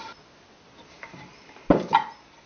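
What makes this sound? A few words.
pencil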